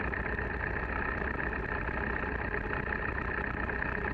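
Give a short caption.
Luscombe 8-A light aircraft's four-cylinder Continental A-65 engine and propeller running steadily at low taxi power, heard from inside the cabin as a loud, even drone.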